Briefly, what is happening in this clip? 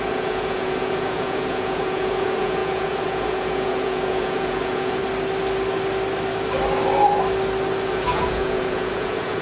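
Yama Seiki SW32 CNC Swiss lathe running with a steady humming drone and a held tone while its upper tool slide is jogged on its ball screws. The slide itself makes almost no sound, a sign of ball screws in good condition.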